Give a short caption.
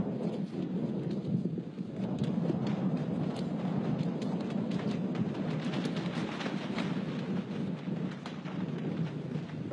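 Large crowd applauding.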